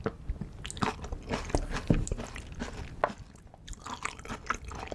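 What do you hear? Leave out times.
Close-miked eating of jajangmyeon's black bean sauce with chunks of onion and meat: wet, sticky chewing and mouth smacking with crunchy bites, in a continuous stream with a few short pauses.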